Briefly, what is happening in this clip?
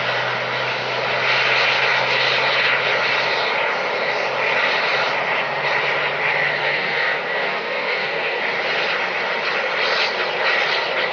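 Jet engines of a taxiing Icelandair Boeing 757 running at low taxi power.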